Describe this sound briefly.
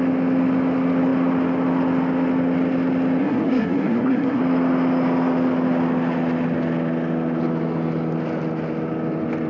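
Car engine running steadily with tyre and road noise, heard from inside the cabin while driving on a highway.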